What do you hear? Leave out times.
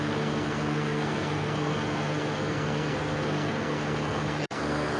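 Perkins generator-set engine of about 1 megawatt running steadily under load at about a quarter of its rating, a loud constant drone with a low steady hum.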